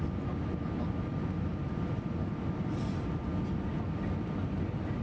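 Steady roar inside a jet airliner's cabin on final approach to landing: engine and airflow noise, with a faint steady whine running through it.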